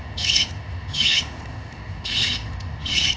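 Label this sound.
budgerigar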